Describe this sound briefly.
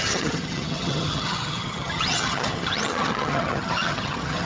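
Large-scale electric RC truck's brushless motor whining under throttle, its pitch rising and falling as it speeds over the dirt track.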